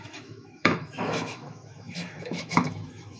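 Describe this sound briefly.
Raw green papaya being cut and peeled on a boti, a fixed curved kitchen blade: soft scraping of the blade through the skin and flesh, with a few sharp knocks.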